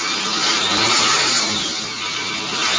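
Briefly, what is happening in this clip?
Mahindra Scorpio's engine running, heard at the exhaust tailpipe with a raspy, buzzing note.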